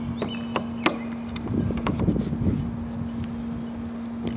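Fingers pressing and working rubber roof-repair tape down around a van roof vent's screw heads: scattered light clicks and soft taps, the sharpest about a second in, over a steady low hum.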